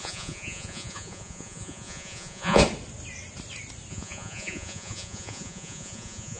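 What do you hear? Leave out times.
Firewood being chopped.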